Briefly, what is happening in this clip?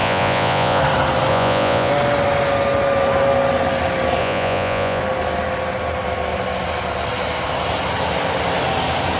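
Racing snowmobiles' two-stroke engines running at high revs, several at once, their whine rising and falling in pitch as sleds pass.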